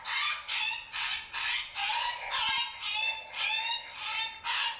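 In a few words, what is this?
coyote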